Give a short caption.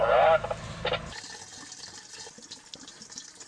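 Gasoline pouring from a plastic jerry can through its flexible spout into a fuel tank.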